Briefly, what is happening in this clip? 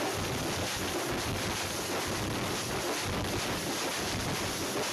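Loud, dense drumming by a jamab folk drum troupe, frame drums beaten with sticks, blurring into a continuous din.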